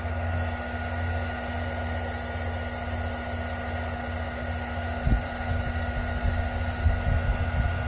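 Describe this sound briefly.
Bauer 20V cordless heat gun running with a steady fan whir and a faint steady tone, blowing hot air through its concentrator nozzle onto a solder heat-shrink connector to shrink its plastic sleeve ends.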